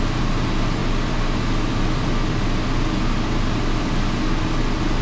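Air-conditioning unit running with a steady, loud low hum and rumble.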